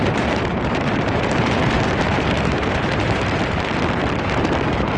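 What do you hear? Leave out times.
Wind rushing steadily over the microphone of a speedboat under way on open river water, blended with the noise of the boat and the water.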